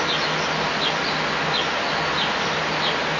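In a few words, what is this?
sparrow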